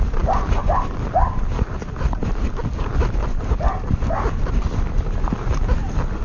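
Five or six short, high yelping calls from an animal, over a steady low rumble.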